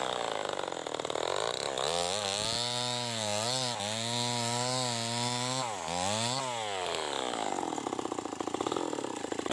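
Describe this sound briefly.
Stihl 070 two-stroke chainsaw cutting through a dead log, its engine pitch wavering under load.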